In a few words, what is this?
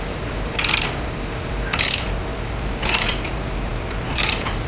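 metal mechanism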